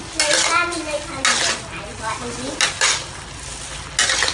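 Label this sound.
wok stir-fry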